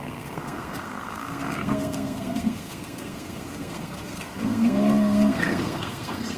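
African buffalo lowing: two long, low moo-like calls, one about one and a half seconds in and a louder one about four and a half seconds in. A lion roar starts abruptly right at the end and is the loudest sound.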